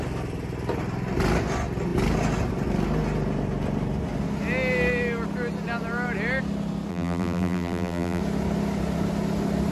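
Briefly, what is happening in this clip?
The golf cart's pull-start gas engine running steadily through its rear exhaust as the cart moves off and drives along.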